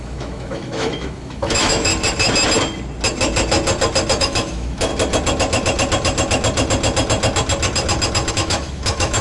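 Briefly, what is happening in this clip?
Hydraulic breaker on a Volvo EC210D excavator hammering a block of concrete pile offcut with rapid, evenly spaced blows.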